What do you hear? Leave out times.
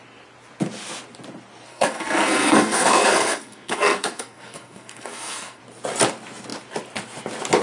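Cardboard shipping box being opened by hand: irregular tearing, scraping and knocks of cardboard as the flaps are pulled open.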